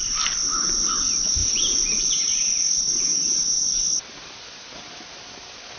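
Steady, high-pitched insect chorus that cuts off abruptly about two-thirds of the way through, leaving only a quiet background hiss.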